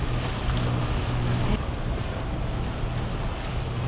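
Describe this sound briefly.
A boat under way: a steady low engine hum under the rush of wind on the microphone and water moving past the hull.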